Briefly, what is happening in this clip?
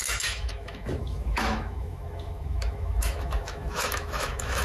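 Small metal bolts being fitted into a bicycle stem and handlebar by hand: scattered light clicks, taps and rubbing of metal on the stem.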